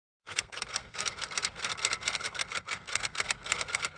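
Typewriter keys clattering in a quick, even run of keystrokes, several a second, starting about half a second in.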